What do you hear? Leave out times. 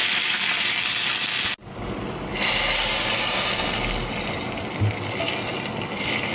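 Hot ghee tempering with cumin, whole red chillies and curry leaves sizzling steadily in a pan, cut off abruptly.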